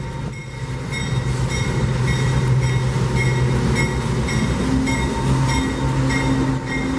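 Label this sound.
freight train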